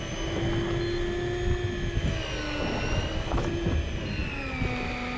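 Electric deep-sea fishing reel winding in a hooked fish, its motor whining steadily, the pitch sagging and recovering as the fish pulls against it.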